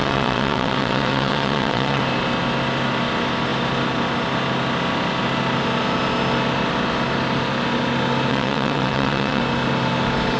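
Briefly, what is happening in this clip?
Steady drone of flight-line ground support equipment running, with several steady whining tones on top.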